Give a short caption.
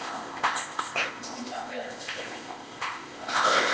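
Plates and serving utensils clattering on a stainless-steel kitchen counter as platters are filled, with a few sharp clinks.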